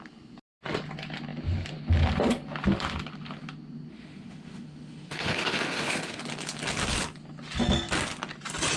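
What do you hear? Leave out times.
Paper towels and a plastic bag crinkling and rustling in three spells as marinated quail eggs are handled and patted dry.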